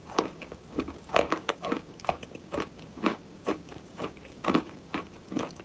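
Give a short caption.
Chalk being chewed close to the microphone.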